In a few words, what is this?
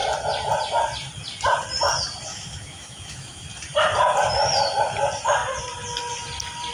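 animal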